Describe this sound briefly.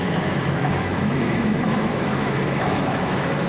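Busy gym ambience: a loud, steady rumbling noise, with indistinct voices in the mix.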